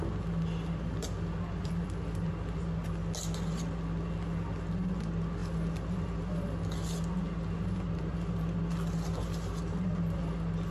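Cooked rice being stirred in an aluminium pot, with short scrapes and rustles now and then over a steady low hum.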